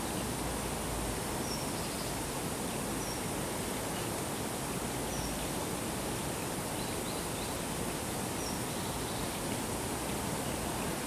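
Outdoor ambience: a steady hiss with a handful of faint, short, high chirps scattered a second or two apart.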